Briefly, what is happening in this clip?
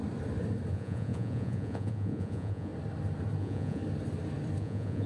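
Tram running along its rails, heard from inside the car just behind the driver's cab: a steady low rumble of wheels and running gear, with a faint whine that rises and falls in pitch.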